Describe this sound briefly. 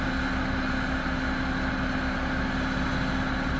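Heavy diesel engines of a SANY motor grader spreading gravel with its blade and a road roller working close behind, running steadily with a low pulsing rumble.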